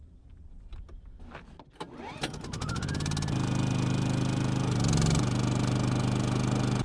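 Footsteps on gravel, then a small portable generator's engine starts about two seconds in, picks up speed and settles into a steady run. The sound cuts off sharply near the end.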